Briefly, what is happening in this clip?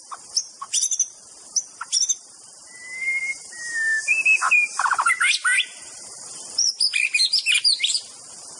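White-rumped shama singing: about eight short phrases of varied whistles and quick sliding notes, separated by brief pauses, over a steady high hiss.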